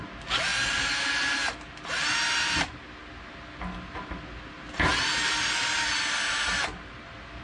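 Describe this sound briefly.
Power drill with a Torx bit unscrewing the bolts of a bike's disc brake rotor, in three short runs. Each run spins up quickly to a steady whine.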